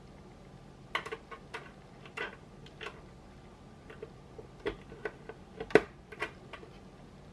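Hard plastic LEGO Technic pieces being handled and pushed together: an irregular scatter of sharp clicks and taps, the loudest about six seconds in.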